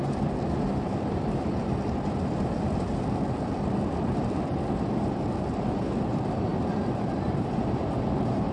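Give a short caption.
Steady road and tyre noise of a car at highway speed, heard from inside the cabin, with a few faint clicks late on.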